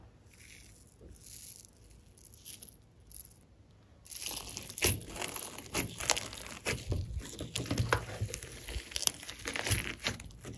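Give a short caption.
Hands kneading, squashing and stretching glossy slime mixed with foam beads and glitter, a dense run of small sticky clicks and squelches.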